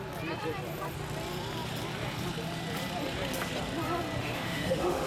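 Crowd chatter: many people talking at once, with no single clear voice, over a steady low hum.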